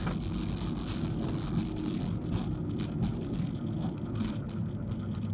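Cockpit noise of a Cozy MKIV canard plane on its landing rollout: the rear-mounted engine running at idle under a steady low rumble of the wheels on the runway as the brakes are applied.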